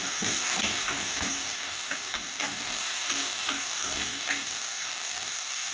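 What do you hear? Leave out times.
Onions, garlic and green chilli paste sizzling in oil on a flat tawa, with frequent sharp clicks and scrapes as the mixture is stirred on the pan.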